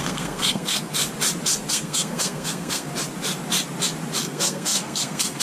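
Hand pump spray bottle squirting degreaser onto a soot-caked diesel EGR valve, one short hiss after another at about three to four squirts a second.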